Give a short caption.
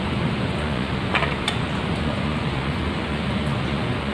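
A steady, even rushing hiss with no pitch to it, unchanged throughout.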